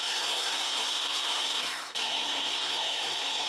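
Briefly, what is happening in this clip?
A DeWalt miter saw finishes a cut through a wooden block, and its sound dies away as a fading ring.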